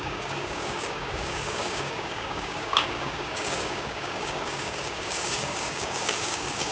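A phone's cardboard box and packaging being handled: rubbing and rustling over a steady hiss, with one sharp click about three seconds in.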